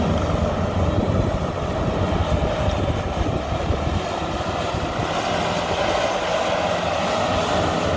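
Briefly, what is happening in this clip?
Case TV450 compact track loader's diesel engine running steadily under load as it pushes and grades dirt, its whine dipping in pitch and recovering several times as the load changes.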